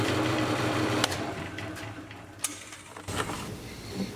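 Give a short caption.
Drill press running steadily as it bores out mortise waste in a sapele leg.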